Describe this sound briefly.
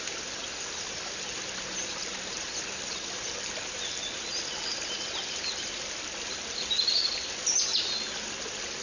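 Nature recording.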